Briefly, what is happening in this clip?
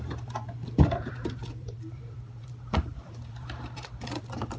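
Plastic magnetic building tiles clicking and clattering in their cardboard box as they are handled: a few separate clicks.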